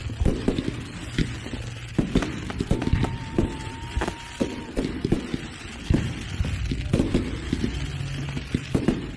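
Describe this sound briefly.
A fireworks display.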